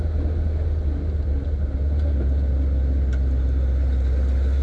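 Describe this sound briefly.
1970 Chevy C50 dump truck's engine running under way, heard from inside the cab.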